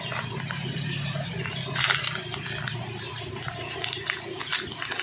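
Plastic packaging rustling and crinkling as a shipping mailer and a zip bag of 8 mm steel ball bearings are handled, with a few sharp crackles, over a steady low hum.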